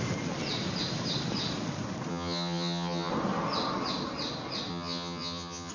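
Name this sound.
bird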